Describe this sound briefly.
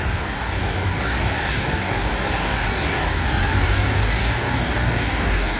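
A vehicle driving through deep floodwater.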